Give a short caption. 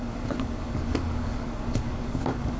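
Small astrology-sign and letter charms being handled and dropped, making a few faint, scattered clicks.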